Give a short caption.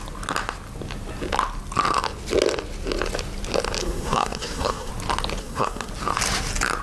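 Close-miked biting and chewing of hard white sticks.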